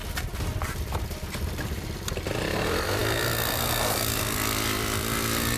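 Small quad bike (ATV) engine running rough with a few sharp clicks, then revving up about two seconds in as it pulls away on gravel, and running steadily at speed.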